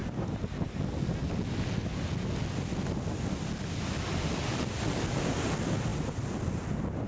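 Waves breaking and washing on a shingle beach, with wind buffeting the microphone in a heavy low rumble.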